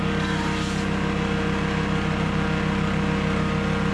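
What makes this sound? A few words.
grass chopper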